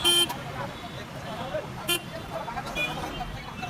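Two short vehicle horn toots, the first about a quarter second in and the second, briefer, about two seconds in, over steady market chatter.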